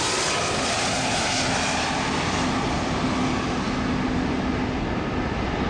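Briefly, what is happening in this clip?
Boeing 767-400ER's twin turbofan engines on landing approach.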